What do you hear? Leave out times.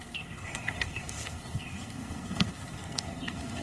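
Outdoor ambience: a steady low rumble with scattered clicks and taps and a few short high chirps.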